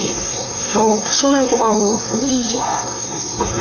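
Crickets chirring in a steady high-pitched drone, with quiet talking over it for a second or two in the middle.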